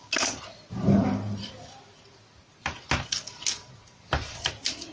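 Kitchen knife chopping a boiled chicken leg quarter into pieces on a plastic cutting board. There is one sharp knock about half a second in, then, from about three seconds, a quick irregular run of clicks and knocks as the blade works through the joint and strikes the board.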